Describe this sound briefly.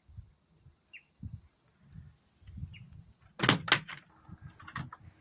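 Outdoor ambience with a steady high-pitched buzz throughout.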